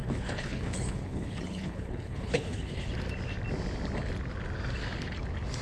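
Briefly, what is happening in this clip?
Steady low rumble of wind on the microphone over a boat engine's hum, with small clicks and rattles as a spinning reel is cranked against a hooked fish.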